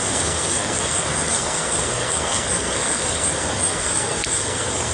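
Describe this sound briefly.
Insects chirping outdoors.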